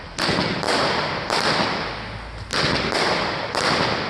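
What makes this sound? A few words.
firework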